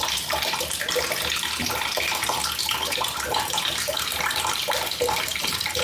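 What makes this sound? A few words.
running water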